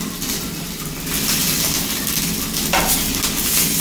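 Egg omelette sizzling in hot oil in a flat pan while wooden spatulas scrape underneath it to loosen it, with a sharp tap about two and a half seconds in.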